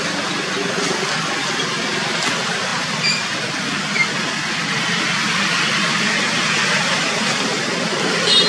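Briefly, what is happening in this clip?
Steady outdoor background noise, with a few short, high chirps.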